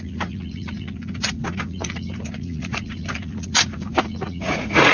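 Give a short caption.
Handheld electric drill with a twist bit boring through steel plate.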